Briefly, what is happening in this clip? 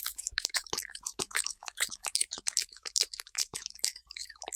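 A cat eating soft chicken-breast puree right at a small microphone: a fast, dense run of wet chewing clicks, with a couple of short breaks.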